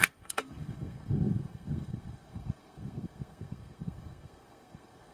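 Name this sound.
rifle shot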